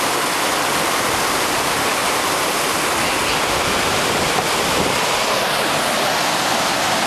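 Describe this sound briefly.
Whitewater rushing through an artificial slalom canal: a steady, unbroken wash of churning rapids.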